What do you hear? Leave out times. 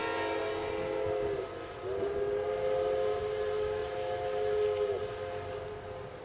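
Steam locomotive's chime whistle sounding two long blasts, each a chord of several notes that slides in pitch as it starts and stops, the standard signal that the train is about to proceed.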